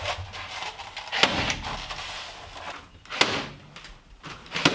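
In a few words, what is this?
staple gun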